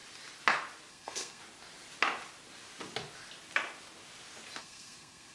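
A baby's hands slapping and sliding on a hardwood floor as he army-crawls on his belly, about six slaps at uneven intervals.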